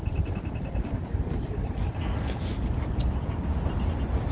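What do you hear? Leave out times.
City street traffic, a steady low rumble of passing cars.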